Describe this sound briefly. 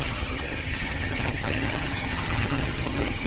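Mountain bike ridden along rough dirt and rock singletrack, its tyres rolling and its chain and frame rattling over bumps.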